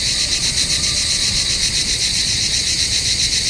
Unnamed Road, Piedralaves, Ávila, España - Chicharras y Oropéndola Europea
Grabando por la zona... escuché un ave que resultó ser Oropéndola Europea. Me pareció un sonido muy bonito y aunque había muchas chicharras... la Oropéndola se hacía oír entre el bosque.